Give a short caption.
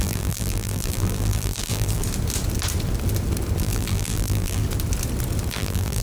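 Wood fire crackling: irregular pops and snaps of burning firewood over a steady low rumble.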